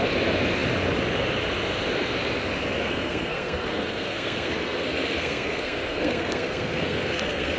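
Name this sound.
wind noise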